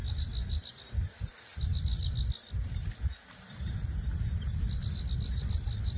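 Wind buffeting the microphone in gusts, with a low rumble that drops away several times. Over it, a high, rapidly pulsing chirp, like an insect, comes in three short runs.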